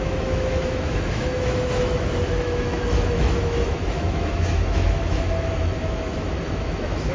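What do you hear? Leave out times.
R188 subway car running on the elevated 7 line, heard from inside the car: a steady rumble of wheels on rail, with faint whines that slide slowly in pitch.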